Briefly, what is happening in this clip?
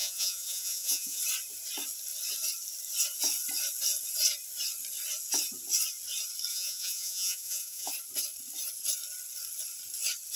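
Sliced onions and green cilantro paste sizzling in oil in a pan as a spatula stirs them, with frequent short scrapes and knocks of the spatula against the pan.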